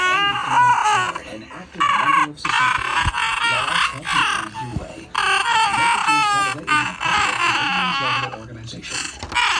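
A person's high-pitched, wavering voice in repeated bursts of a second or two, with no clear words.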